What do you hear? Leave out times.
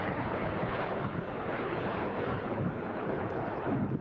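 Air France Concorde's four Olympus 593 turbojets, loud steady jet noise as the aircraft moves along the runway.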